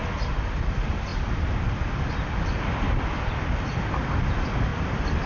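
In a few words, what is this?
ambient noise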